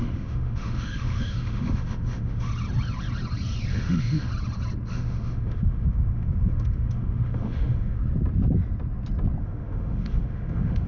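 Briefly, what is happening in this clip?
Wind buffeting the microphone.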